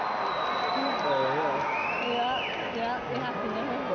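Arena crowd noise with a man's voice rising and falling over it, and high whistles: one held steady in the first second, and one that rises and falls about halfway through.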